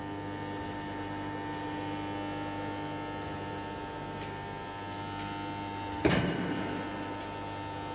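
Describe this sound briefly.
A steady hum of several held tones.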